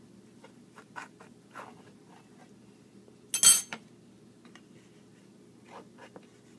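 A utensil cutting into a baked quiche and scraping against its baking dish, heard as short, scattered scratches and taps. About three and a half seconds in comes one sharp clink against the dish, the loudest sound.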